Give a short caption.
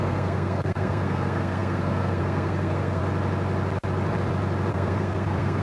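A vehicle engine running steadily at road speed: a constant low drone with several steady pitched tones.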